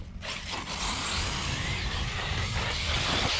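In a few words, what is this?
RC car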